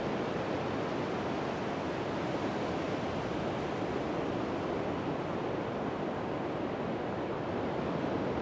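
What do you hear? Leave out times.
Atlantic Ocean surf breaking on a beach.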